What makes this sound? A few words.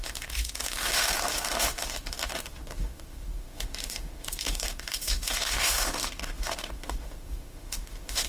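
card pack wrapper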